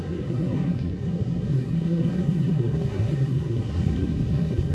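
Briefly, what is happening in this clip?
Motorcycle engine running at low revs as the bike rides slowly by, a steady low rumble.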